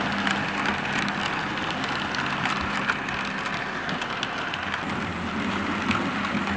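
Model railway train of a diesel locomotive and coaches running on the track: a steady rushing rumble of small wheels on rail, with many irregular clicks as the wheels cross rail joints.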